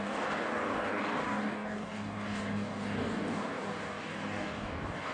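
Display autogyro flying past, its engine and pusher propeller giving a steady note. A louder rush of noise swells about half a second in and eases off by about two seconds.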